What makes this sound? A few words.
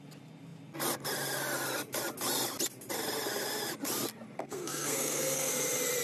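power drill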